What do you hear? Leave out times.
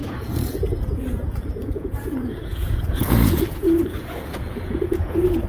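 Domestic pigeons in a loft cooing, many short low coos overlapping throughout.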